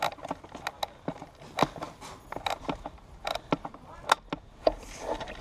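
Scattered airsoft fire: irregular sharp cracks and clacks, single shots and BB hits rather than a steady burst, some much louder than others.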